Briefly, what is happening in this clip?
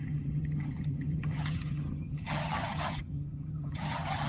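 Electric trolling motor on a bass boat humming steadily.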